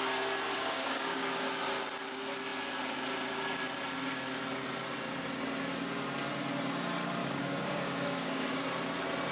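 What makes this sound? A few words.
lawn mower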